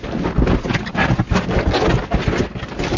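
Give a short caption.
Cardboard retail box being handled and opened by hand: scraping, sliding and knocks of cardboard.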